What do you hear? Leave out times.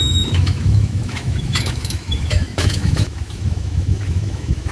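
Irregular low rumble of wind and handling noise on a phone microphone carried by someone walking.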